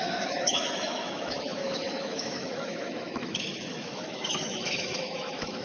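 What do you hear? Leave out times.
Basketball game in play: sneakers squeaking on the court floor in short, high squeals, with scattered thuds of the ball and players' voices.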